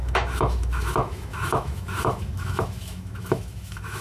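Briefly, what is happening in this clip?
ROOT 2.0 bushcraft knife slicing a carrot into thin rounds on a bamboo cutting board.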